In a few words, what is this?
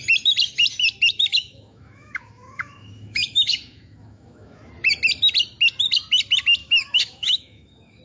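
magpie-robin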